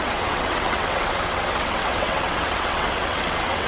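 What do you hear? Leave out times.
Shallow rocky creek rushing steadily over stones, a continuous, even wash of water.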